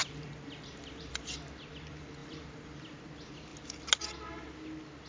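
A serving spoon knocking against a stainless-steel tiffin and plate a few times, the loudest knock about four seconds in. Birds chirp faintly over a steady low hum.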